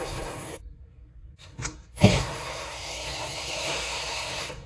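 Steady hiss of water flowing through a water heater's valve and piping. It cuts off abruptly under a second in; a couple of clicks and a loud knock follow just over two seconds in, then the hiss resumes and stops near the end.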